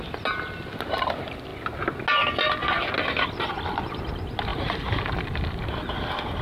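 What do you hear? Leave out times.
Metal cookware clinking and clanking: a perforated metal strainer knocking against an aluminium pot and a steel bowl while boiled potatoes are scooped out. Scattered light clinks.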